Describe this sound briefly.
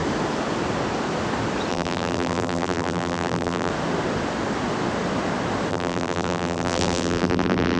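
Steady rushing of a fast river current flowing past, with a few faint clicks.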